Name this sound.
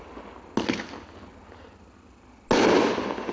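fireworks cake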